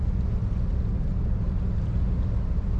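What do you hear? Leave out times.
Container ship ARA AMSTERDAM's engine giving a steady low drone as the ship passes along the canal.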